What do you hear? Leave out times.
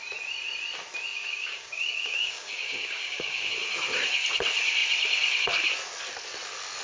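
Czechoslovakian wolfdog puppies playing on a tile floor: short rising whines and yips and a few sharp clicks of claws and toys on the tiles. Over them comes a high chirping trill in short repeated bursts.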